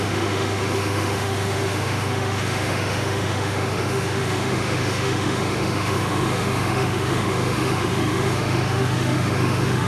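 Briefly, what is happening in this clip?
Round stainless-steel vibrating flour sieve running, its vibrating motor giving a steady low hum as flour is shaken through the screen to separate fine from coarse.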